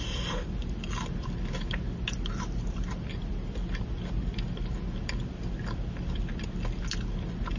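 Close-up chewing of a crunchy breaded Korean fried cheese stick, with scattered crisp crunches and wet mouth clicks over a steady low hum.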